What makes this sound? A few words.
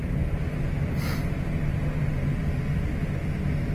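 background hum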